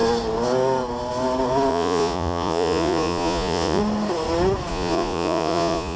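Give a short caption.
Two-stroke engine of a KTM 65 SX youth motocross bike at full throttle, its pitch climbing and dropping again and again as the rider accelerates, shifts and backs off for turns.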